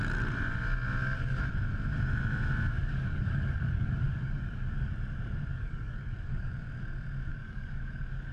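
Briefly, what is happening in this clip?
Yamaha YZF-R125's 125 cc single-cylinder four-stroke engine ticking over at a stop.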